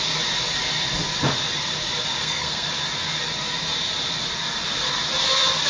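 Steady machinery noise in a sawmill: a constant hiss with a high whine and a low hum, and a single sharp knock about one and a half seconds in.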